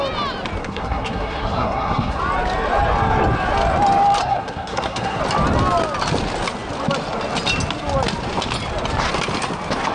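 Yelling voices and a cheering crowd over the clank and rattle of plate armour as armoured fighters run across the field, with scattered metallic knocks. The shouting is loudest about two and a half to four and a half seconds in.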